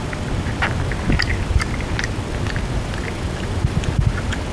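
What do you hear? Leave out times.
Java macaque eating soup from her fingers, chewing and smacking her lips with many small wet clicks. A few soft low knocks.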